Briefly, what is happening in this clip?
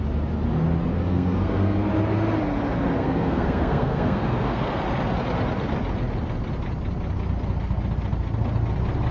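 Vintage Mercedes-Benz sedan driving up.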